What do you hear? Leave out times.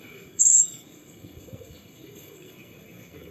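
Male kolibri ninja (van Hasselt's sunbird) singing: sharp high chirps, quick falling whistles and short buzzy trills in clusters.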